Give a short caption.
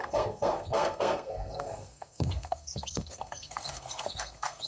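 Young chicks pecking cracked corn from a feeder dish.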